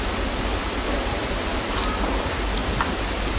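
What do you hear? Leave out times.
A few scattered computer mouse clicks.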